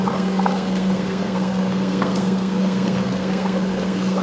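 Thick blended bean puree being poured from a ceramic bowl into a pot of simmering broth, with a few faint soft plops. Under it runs a steady low hum.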